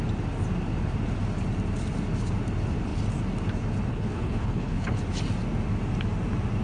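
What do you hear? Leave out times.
Steady in-flight cabin noise of a Boeing 787-9: a constant low rumble of engines and airflow heard from inside the passenger cabin.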